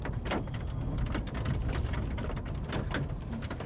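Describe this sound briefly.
Raindrops hitting a car's roof and glass as many irregular sharp taps, over a steady low rumble.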